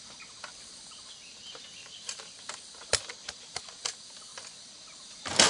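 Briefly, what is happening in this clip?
Scattered sharp knocks and clatters of split bamboo slats and poles being handled.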